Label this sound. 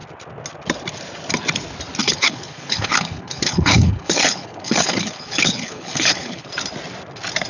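digging tool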